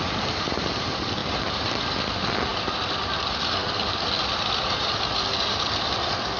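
Long LEGO passenger train rolling past on plastic track, a steady running noise with a few faint knocks in the first few seconds.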